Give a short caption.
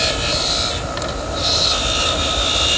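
A small high-speed rotary grinder whines as it spins a cleaning disc against the gasket face of a cast turbo flange, its pitch wavering as it is pressed on. The sound cuts off and restarts abruptly several times.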